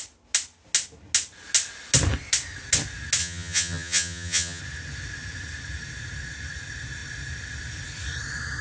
Sound effects > Objects / House appliances
Lighting a Gas Stove/Cooker
The sound of a gas stove being lit. Recorded on August 25th 2025 using a Google Pixel 9a phone. I want to share them with you here.
cook, cooking, Gas, kitchen, retro, stove